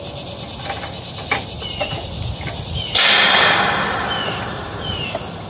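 A plastic pet carrier's wire door being shut with one sharp clatter about two and a half seconds in, ringing briefly as it fades, after a couple of small clicks. Under it, a steady high insect drone and a few short falling bird chirps.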